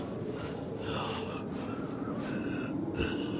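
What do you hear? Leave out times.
A wounded man's heavy, ragged breathing.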